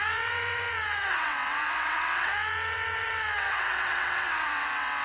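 Electric drill motor running with a whine that speeds up and slows twice, then slides gradually lower in pitch near the end as it eases off.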